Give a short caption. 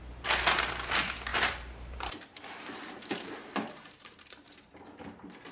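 Baking paper crinkling and rustling as it is handled, in irregular spells with quieter handling noises between them.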